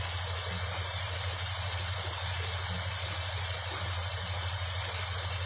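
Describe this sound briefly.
Paddlewheel pond aerator running: its four paddle wheels churn and splash water in a steady rush, over a steady low hum.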